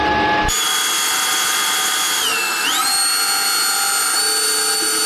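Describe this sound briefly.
Boxford 280T metal lathe's inverter-driven motor and spindle spinning up with a rising whine.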